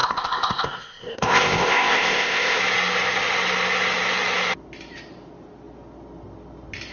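A Magic Bullet personal blender blending a smoothie: a loud, steady run of about three and a half seconds that starts and stops abruptly. It is preceded by a second or so of rapid clattering and rattling.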